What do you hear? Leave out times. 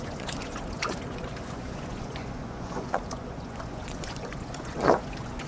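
Harbour ambience: a steady low drone of boat engines on the water, with a few short, sharp knocks or chirps now and then.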